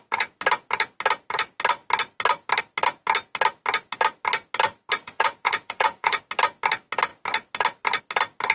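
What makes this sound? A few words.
ticking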